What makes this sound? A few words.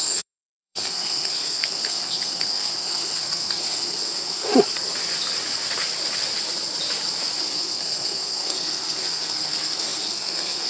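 insects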